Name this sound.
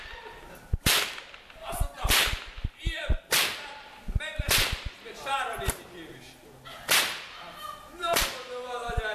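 whip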